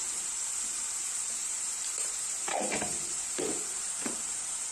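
Onion and spice paste frying in oil in a non-stick kadai: a faint steady sizzle, with a few soft knocks and clicks in the middle.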